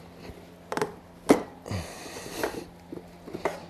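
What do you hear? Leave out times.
Tyre levers clicking and knocking against the rim as an off-road motorcycle tyre's bead is levered on a little at a time, with rubber creaks and squeaks from the stiff tyre.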